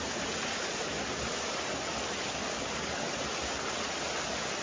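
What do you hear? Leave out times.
Rushing water from a small waterfall and rocky mountain stream, a steady loud wash.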